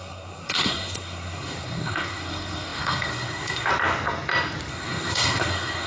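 A small glass bowl and a tablespoon clinking and knocking on a stone countertop as soy sauce is measured out: a sharp clink about half a second in, then a string of irregular clinks and taps.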